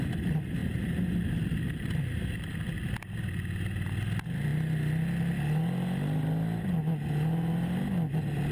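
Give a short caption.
KTM 950 Adventure S's V-twin engine running under way on a dirt track.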